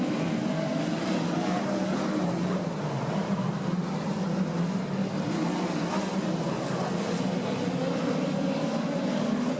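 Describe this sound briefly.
Engines of a pack of dirt-track midget race cars running together as the field circles the track: a loud, steady, continuous engine sound with no sudden breaks.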